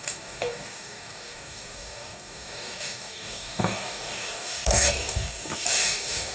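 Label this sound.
handling noise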